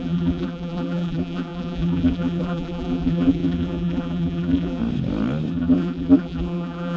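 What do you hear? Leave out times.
2013 KTM 250 XC-F four-stroke single-cylinder dirt bike engine under hard riding, revving up and down over and over as the throttle is worked. Short clattering knocks from the bike run through it.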